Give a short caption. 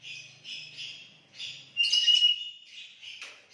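Sooty-headed bulbul singing.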